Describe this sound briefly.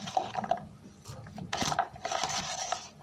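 Kitchen handling sounds.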